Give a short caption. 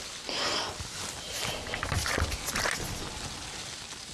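Soft taps and clicks from a card payment being handled at the till.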